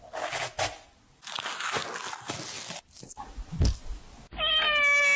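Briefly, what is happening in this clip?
Pomelo peel being cut and pulled apart: a run of short, crisp crackles and scrapes.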